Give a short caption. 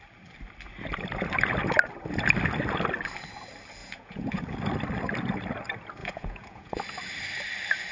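Scuba breathing underwater through a regulator: hissing inhalations alternate with bubbling, gurgling exhalations, several breaths in a row.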